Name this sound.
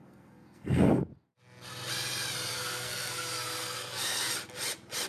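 power drill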